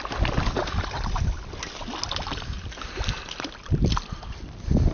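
Close handling noise on a kayak: jacket, glove and fishing gear rubbing and ticking against a chest-mounted camera while a fish is reeled in, with a low rumble and two heavier thumps about four and five seconds in.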